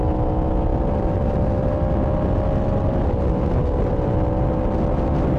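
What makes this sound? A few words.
motorcycle engine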